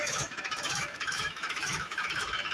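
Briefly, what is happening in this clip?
Mahindra 265 DI tractor's three-cylinder diesel engine running with a rattling clatter, uneven in loudness, as the tractor manoeuvres slowly.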